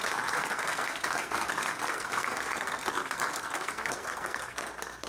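Audience applauding, a dense patter of many hands clapping that gradually thins and stops at the end.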